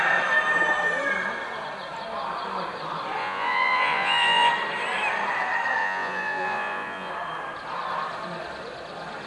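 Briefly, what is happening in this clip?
Roosters crowing.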